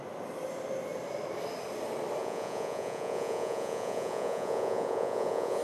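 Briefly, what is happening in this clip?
Taipei Metro train running through a tunnel, its rushing rumble of wheels on rails growing steadily louder as it gathers speed.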